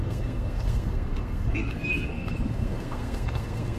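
Street traffic: a steady low engine rumble of motor vehicles close by, with a brief high-pitched tone about two seconds in.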